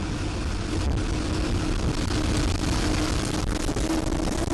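Tornado-force wind roaring over the microphone: a loud, steady rush with a faint steady tone running beneath it.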